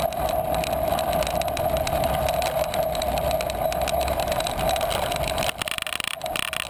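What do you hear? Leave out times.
Bicycle rolling over a bumpy sand and grass trail.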